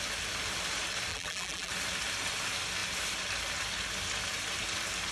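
Sauced noodles, shrimp and vegetables sizzling steadily in a hot wok on a gas burner.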